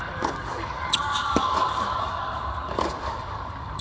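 Tennis ball being struck by rackets and bouncing on a hard court during a rally: sharp knocks spaced irregularly, about half a second to a second and a half apart, the loudest near the end.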